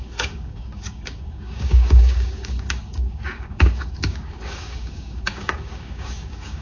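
Scattered light clicks and taps of hands handling a plastic mustard squeeze bottle and its flip-top cap over a bun on a plate, with a couple of dull knocks, the sharpest about three and a half seconds in.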